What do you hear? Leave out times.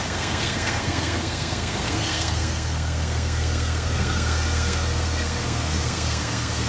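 Diesel engines of road-repair machinery, a JCB loader and a small asphalt roller, running steadily and changing abruptly at several cuts.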